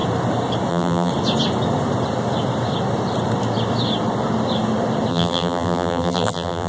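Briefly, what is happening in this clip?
Birds chirping in short, high, repeated calls over a steady outdoor background hum, with a few sharp clicks.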